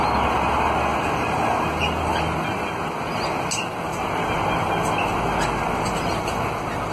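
Twenty-eight parrots (Australian ringnecks) feeding in a tree, giving scattered short, high chirps and ticks over a steady background noise.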